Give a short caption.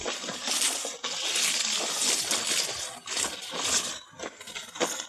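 Irregular rustling and crunching of maize leaves brushed aside as someone walks through a crop of young maize.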